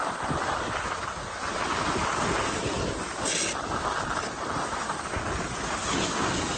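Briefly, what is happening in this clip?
Skis hissing and scraping over packed snow while wind rushes over the microphone, swelling and easing with the turns.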